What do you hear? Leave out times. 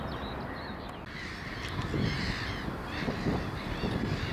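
Birds calling and chirping over a steady outdoor background noise.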